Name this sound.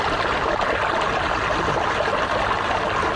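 stream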